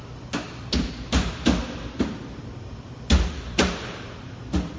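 A series of about eight heavy thumps, irregular but roughly two a second, with a pause of about a second near the middle, over a steady low hum.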